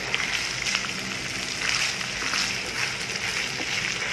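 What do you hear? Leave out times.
Thin-sliced lamb sizzling steadily as it stir-fries in a nonstick frying pan, with a wooden spatula scraping and tapping against the pan a few times.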